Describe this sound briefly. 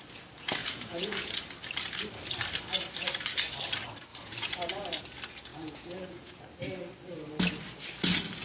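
Clicking and clattering from a small wooden hand palanquin (divination chair) jostled between two men's hands.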